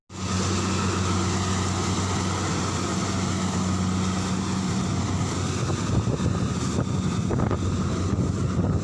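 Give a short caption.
Engine of a rice combine harvester running steadily, a continuous low drone.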